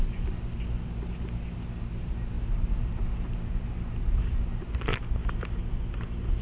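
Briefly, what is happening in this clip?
A steady, high, even insect chorus.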